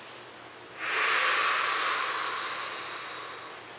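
A woman's single long audible breath during aerial yoga practice, starting suddenly about a second in and fading away over about three seconds.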